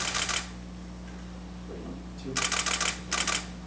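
Ceremonial rifles handled in drill movements: short, quiet rattling clatters of the rifles' fittings and slings. One rattle fades out just after the start, and two more follow close together about two and a half to three and a half seconds in.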